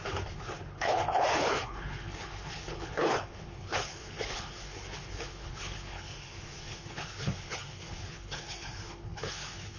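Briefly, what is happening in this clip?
Intermittent rustling and short scraping sounds.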